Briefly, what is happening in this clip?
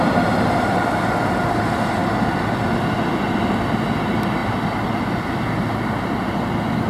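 Intercity train hauled by a DB electric locomotive running past.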